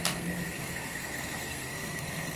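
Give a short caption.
Small electric motor and gears of an HO scale switcher locomotive whining steadily as it runs on a 9-volt battery over newly laid track, with wheel noise on the rails.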